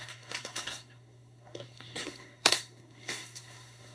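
Small metal parts clicking and rattling as a parts box of knife pocket clips is rummaged through, with one sharp, louder click about two-thirds of the way in.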